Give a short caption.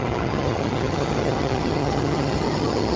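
N700S Shinkansen train pulling into the platform and braking to a stop. Its running noise carries a high whine that falls steadily in pitch as it slows. After it stops, a few short bursts of hissing follow.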